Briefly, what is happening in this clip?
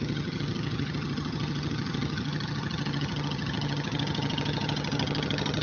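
2022 Honda Shadow Phantom 750's V-twin engine running through an aftermarket Vance & Hines exhaust. It idles steadily.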